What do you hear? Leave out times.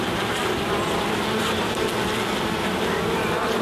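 Honeybees humming steadily from an open hive as its frames are worked.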